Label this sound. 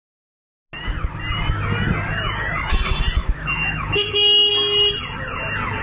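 car alarm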